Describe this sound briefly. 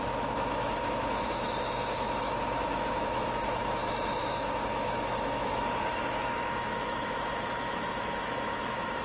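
Bench belt sander with a coarse 60-grit belt running steadily with a constant whine.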